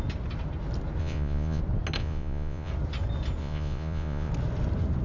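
Steady low rumble, with scattered light clicks and scrapes of knives working on halibut against the skiff's aluminum, and a short squeak about two seconds in.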